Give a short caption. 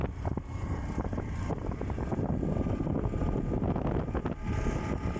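Wind buffeting the microphone of a moving two-wheeler, an uneven low rumble, with the bike's engine running underneath.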